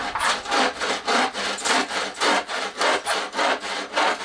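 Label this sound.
hand tool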